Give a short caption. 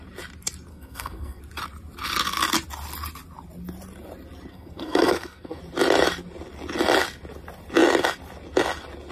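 Close-up chewing of a mouthful of charcoal.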